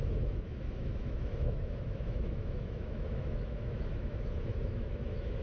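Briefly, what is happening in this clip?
Steady low rumble of a car driving down a mountain road: road and wind noise.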